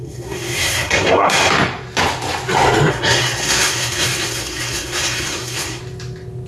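Plastic hardware bags and small plastic parts rustling and clicking as they are handled and set down, over a steady low hum.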